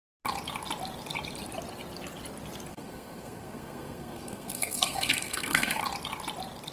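Liquid being poured into a pot: first heavy cream from a glass bowl, then, after a short break, milk from a measuring cup, splashing and dripping. The pouring is loudest from about four and a half to six seconds in, then tails off and stops just before the end.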